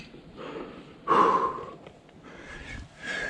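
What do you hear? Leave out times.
A rock climber breathing hard on the route.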